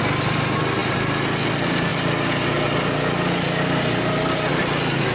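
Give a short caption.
Engine of a homemade lawn cart built from a 1979 JC Penney riding mower, running loud and steady as the cart is driven.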